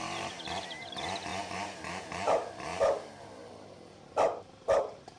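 A chainsaw engine running with a wavering pitch, dying away, while a dog barks twice, then twice more about two seconds later; the barks are the loudest sounds.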